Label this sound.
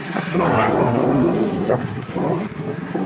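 motorcycle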